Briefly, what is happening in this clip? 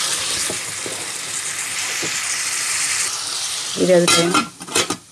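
Spiced paste and flat beans sizzling as they fry in a stainless steel saucepan, stirred with a wooden spatula that gives light scrapes and knocks against the pan.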